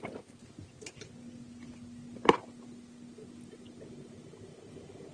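Body lotion being squeezed out and rubbed into skin, soft squishy sounds, with one sharp click about two seconds in.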